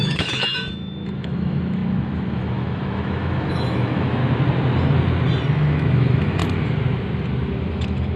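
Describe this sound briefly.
Metal tools and parts clinking as the nut on a Yamaha Mio scooter's CVT clutch is undone and the clutch and pulley assembly is worked off its shaft.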